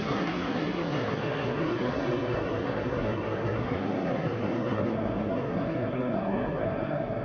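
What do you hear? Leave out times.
Airbus A330 jet engines running loud and steady: a dense, even rush of jet noise.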